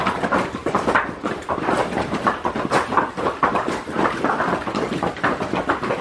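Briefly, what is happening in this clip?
Footsteps of a file of monks in zori sandals on stone stairs: many overlapping, irregular slaps and scuffs of sandal soles on stone.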